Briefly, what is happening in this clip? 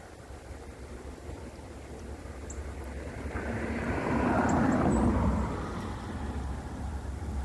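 A car passes by.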